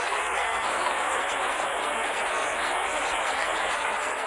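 Steady hiss of noise, fading out near the end: the 'space sound' presented as the sound of Uranus's moon Stephano.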